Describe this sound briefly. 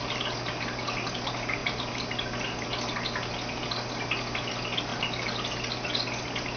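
Aquarium filter water trickling and bubbling steadily into the tank, a constant dribble of small splashes over a steady low pump hum.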